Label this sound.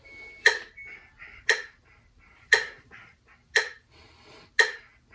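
metronome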